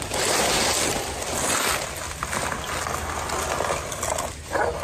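Scraping and metallic clicking as a hand-lever T-post puller is pumped on a steel fence T-post, gripping and lifting it. A louder scrape comes just under two seconds in, then scattered light clicks.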